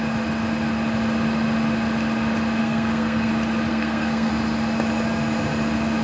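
Steady hum of running precision air-conditioning equipment, with a steady low humming tone that stops shortly before the end.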